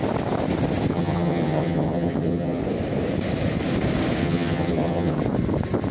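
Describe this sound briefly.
Sea waves breaking and washing in foam against a concrete sea wall's steps, under a loud, steady rumble of wind buffeting the microphone.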